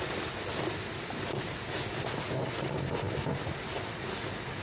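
Kittens shifting about on cardboard boxes: faint scrabbling and rustling of paws and claws on cardboard and tissue paper. There is a light tap about one and a half seconds in and a cluster of small scratches and knocks around three seconds in.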